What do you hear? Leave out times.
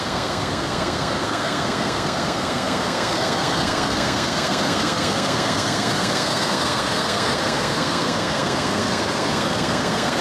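Ocean surf.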